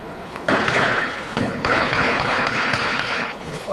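A hammer knocking a rib down into a birchbark canoe's hull: a run of about ten quick, sharp knocks, three or four a second, starting just under a second in and stopping near the end, over a rustling noise.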